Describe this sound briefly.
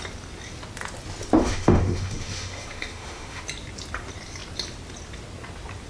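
A person biting into and chewing a burger on toasted bread, with wet mouth clicks and small crunches throughout.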